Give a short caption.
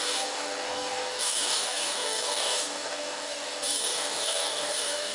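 Small hammer driving nails into thin wooden strips, with stretches of noisy hand-tool work on the wood.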